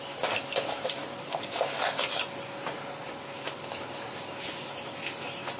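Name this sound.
towel handling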